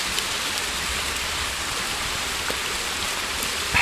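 Steady sizzling hiss of food frying in a pan on a camp stove, with a few faint crackles from the wood fire. A short metallic ring near the end.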